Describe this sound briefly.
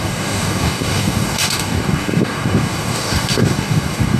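Popcorn kernels popping in hot oil and butter inside a closed aluminium pressure cooker, its lid on without gasket or whistle.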